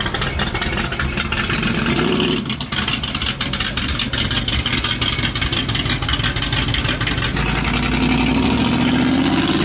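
Classic Ford Fairlane's engine running through its exhaust as the car pulls out, then accelerating about seven seconds in, the engine note rising in pitch.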